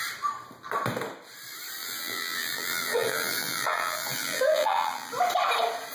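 A child's voice calling out in short wordless calls or laughs through the second half, with a single sharp knock about a second in.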